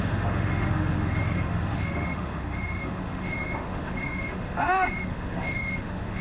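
Dump truck's diesel engine running while a reversing alarm beeps steadily at one pitch, about one and a half beeps a second. A short rising-and-falling squeak cuts in about five seconds in.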